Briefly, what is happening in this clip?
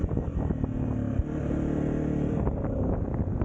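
Dirt bike engine running under throttle as it is ridden, its pitch rising and falling with throttle and gear changes.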